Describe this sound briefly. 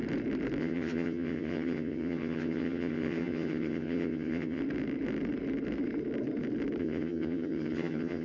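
A mountain bike being ridden steadily: wind rushing over the microphone and tyres rolling on the trail, with a few faint knocks and rattles.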